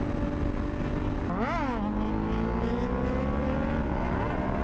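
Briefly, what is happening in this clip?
Sportbike engine running at road speed.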